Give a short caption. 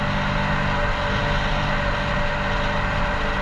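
Mini jet boat's engine running under way, its pitch stepping up and down with the throttle, over a steady rush of water and wind.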